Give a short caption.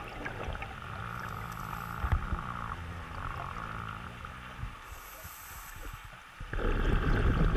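Scuba diver breathing underwater through a regulator.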